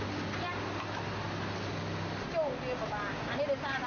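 Street ambience with a steady engine hum that cuts out about two and a half seconds in, followed by people talking.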